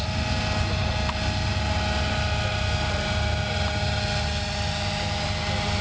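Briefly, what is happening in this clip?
Radio-controlled scale model UH-1B Huey helicopter flying in and coming down to hover low: steady engine and rotor sound.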